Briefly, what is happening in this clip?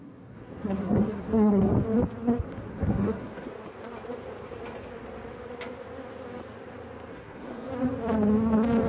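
A swarm of honey bees buzzing in a dense steady drone, with single bees passing by in rising and falling hums. The swarm is agitated, just cut down from its branch.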